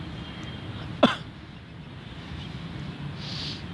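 Steady outdoor background noise with one short, sharp sound about a second in, and a brief soft hiss near the end.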